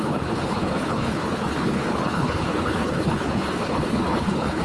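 Steady, even rushing noise of an aircraft cockpit in flight: airflow and air-conditioning hiss.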